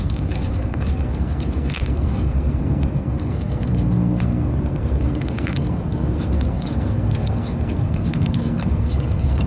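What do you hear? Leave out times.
American Eskimo dog chewing a dried catfish-skin chew, with irregular crunches and sharp cracks.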